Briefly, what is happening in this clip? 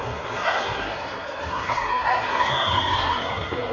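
Volleyball being struck and bouncing on a gym's hardwood floor, repeated thuds through a rally, with players' calls and spectators' voices around it, all echoing in a large gymnasium.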